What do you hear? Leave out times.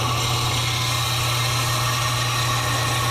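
A few handling clicks as a sanding belt is fitted.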